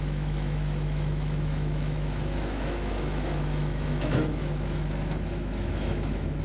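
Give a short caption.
Schindler hydraulic elevator car travelling between floors: a steady hum from its hydraulic drive.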